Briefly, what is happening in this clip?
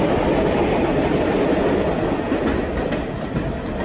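New York City Subway R188 train accelerating away from an elevated station. Its electric traction motors whine in several steady tones.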